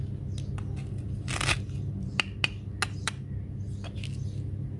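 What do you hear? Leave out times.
Plastic toy knife and plastic toy kitchen pieces being handled.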